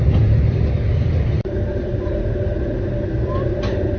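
Low rumble of a miniature railway train. A cut about one and a half seconds in leads to the steady hum of a small narrow-gauge locomotive standing at the station, with a single sharp click near the end.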